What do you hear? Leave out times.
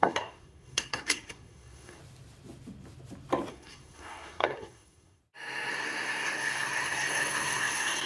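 Metal clinks and knocks as a steel three-jaw chuck is handled and fitted against the flange of a homemade lathe's spindle.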